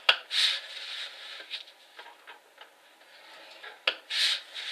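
Scoring stylus drawn through cardstock along a groove of a scoring board, twice. Each stroke is a sharp click followed by a short scraping swish, about half a second in and again near the end.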